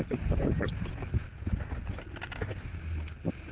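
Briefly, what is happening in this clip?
Irregular metal clicks and knocks of hand tools on the bolts as the remaining water pump bolts are loosened and taken out of a 3800 V6 engine.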